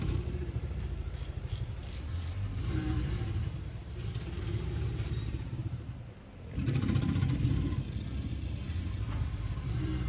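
American alligators bellowing in spring: long, low rumbling bellows with a short break about six seconds in before the next bellow.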